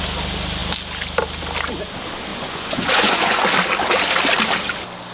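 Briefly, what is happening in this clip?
Live fish thrashing in a plastic tub of water, splashing and sloshing in two loud bursts with scattered sharp slaps in between, over a steady low hum.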